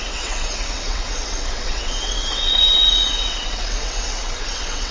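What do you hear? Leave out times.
Birds whistling and calling over a steady low rumble.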